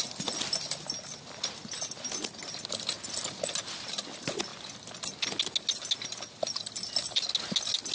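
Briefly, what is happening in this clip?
Hoofbeats of a saddled horse trotting on a lunge line over dry dirt and grass, with its tack jingling in time.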